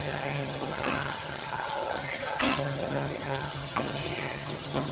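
Potato and spice masala sizzling in oil in a metal kadai while a metal spoon stirs it. The spoon scrapes and knocks against the pan four times, loudest about two and a half seconds in.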